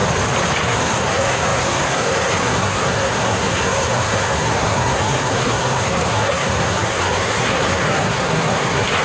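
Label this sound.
ambient noise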